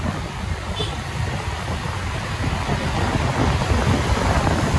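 Wind buffeting a microphone held out of a moving car's window, over a low rumble of road and traffic noise, growing louder toward the end.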